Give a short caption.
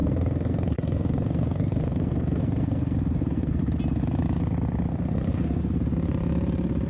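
Dirt bike engine running steadily under way.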